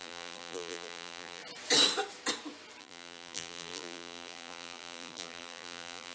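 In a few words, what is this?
cough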